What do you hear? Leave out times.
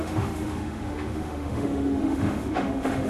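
Running sound of a JR Kyushu 103 series electric motor car, heard from the cab: a steady low hum of the traction motors and wheels on the rails, with a few sharp clicks along the way.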